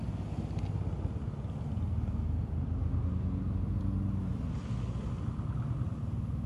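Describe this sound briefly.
Lawn mower's small engine running steadily, its pitch wavering slightly.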